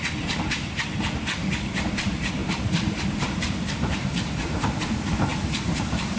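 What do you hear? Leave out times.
Steam locomotive pulling a train away, its exhaust beats quickening steadily over a loud hiss of steam. Later the beat blurs into the running of the passing coaches.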